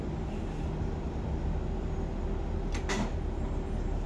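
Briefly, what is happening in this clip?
Interior sound of a Gillig Advantage low-floor transit bus under way: steady engine and road noise with a deep low rumble.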